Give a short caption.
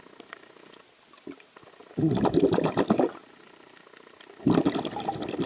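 A snorkeler breathing through a snorkel.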